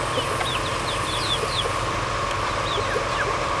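A stream running steadily, with many short high bird chirps scattered over it.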